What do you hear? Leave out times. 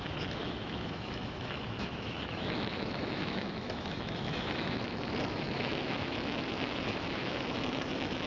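Wheeled summer bobsled rolling down the track.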